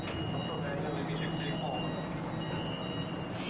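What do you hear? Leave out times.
Siemens Inspiro metro train at the platform.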